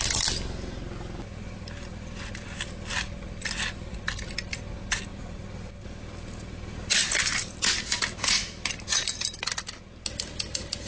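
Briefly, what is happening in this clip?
A car's tyre rolling over objects and crushing them: a run of sharp cracks and snaps and several louder crunches, over the low rumble of the car's engine.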